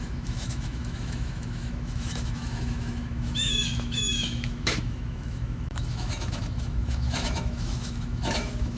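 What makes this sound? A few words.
outdoor ambience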